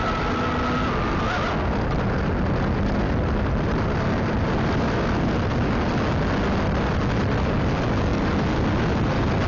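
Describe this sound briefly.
A car's engine under hard acceleration, recorded onboard through a small keychain camera's microphone. For most of the time it is buried under loud, steady wind and road noise.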